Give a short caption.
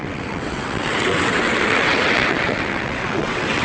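Small Caribbean waves lapping and washing over the sandy shore.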